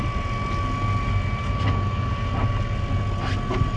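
Boat engine running with a steady low drone, under a constant high-pitched whine and a few faint clicks.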